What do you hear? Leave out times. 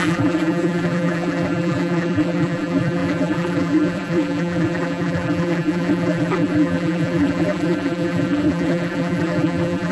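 A coconut-milk curry of young jackfruit simmering in a black wok on a gas stove, over a steady hum. A metal spatula stirs it and knocks or scrapes against the wok a few times.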